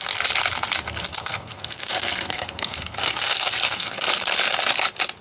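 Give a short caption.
Thin clear plastic wrapping crinkling and crackling as it is handled and worked off a wallet box.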